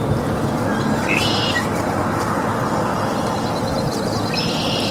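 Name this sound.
red-winged blackbird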